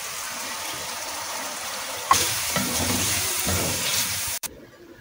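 Chopped tomatoes and green chillies sizzling in hot oil in a pan as a wooden spatula stirs them. The sizzle gets louder a little over two seconds in, with scraping from the stirring, then stops suddenly near the end.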